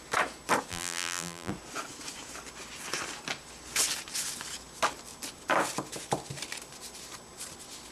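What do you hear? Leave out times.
Sheets of construction paper being handled, flexed and stacked: scattered rustles and light taps.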